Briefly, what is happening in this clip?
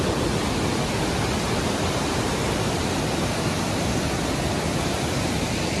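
Steady rush of a mountain stream's white water and waterfall tumbling over rocks.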